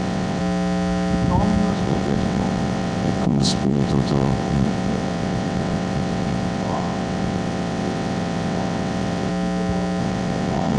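Steady electrical mains hum from the sound system, with a man's voice faint and distant, away from the microphone, speaking a few words now and then: a priest's blessing in Latin.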